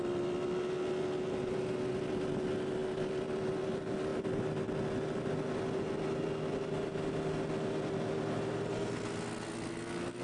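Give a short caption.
ATV (quad bike) engine running at a steady cruising speed.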